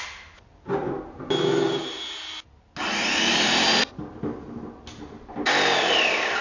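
Graco X7 airless paint sprayer's electric pump running in short spells while it is flushed and primed, with fluid rushing out of the spray gun into a bucket. The sound starts and stops abruptly several times and is steadiest and loudest for the last couple of seconds.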